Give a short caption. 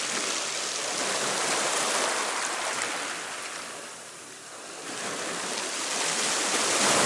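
Choppy sea washing up onto a shore.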